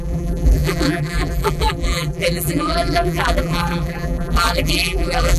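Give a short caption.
Steady low rumble of road and engine noise inside a moving car's cabin, under women talking.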